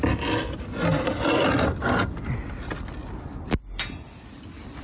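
Four rough scraping strokes in quick succession, hard surfaces rubbing against each other, then one sharp knock about three and a half seconds in.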